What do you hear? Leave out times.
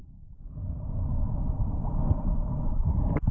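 Underwater camera audio while snorkelling: a low rumble of water moving over the camera housing.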